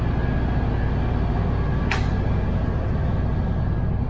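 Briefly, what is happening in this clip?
Steady low rumble of a ferry under way, heard on its enclosed vehicle deck.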